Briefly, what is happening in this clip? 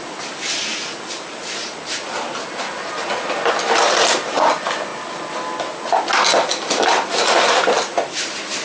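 Scattered knocks, clicks and rattles of small objects being handled and set down, coming in irregular bursts.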